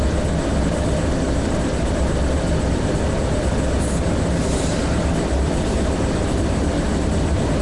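Steady background hiss with a low hum beneath it, room tone picked up by the microphone; no distinct sound stands out.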